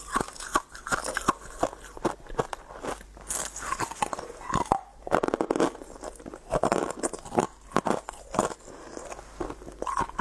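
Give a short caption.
Close-miked chewing and crunching of frozen purple ice, with dense runs of sharp cracks as the pieces are bitten and ground between the teeth.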